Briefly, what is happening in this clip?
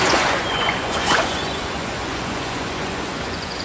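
Wetland ambience: a steady soft hiss of open-air background noise.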